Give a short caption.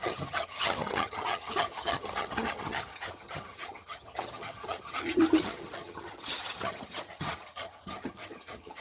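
A dog panting in quick, short breaths.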